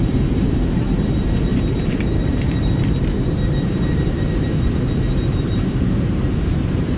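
Steady low rumble and hum of LNER Azuma trains standing at the platforms under a large station roof, with a faint high whine that stops about three-quarters of the way through.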